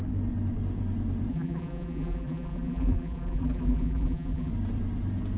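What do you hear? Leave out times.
Steady low drone of the Scania Fencer F1 bus's engine heard inside the passenger saloon, its note shifting in pitch a few times.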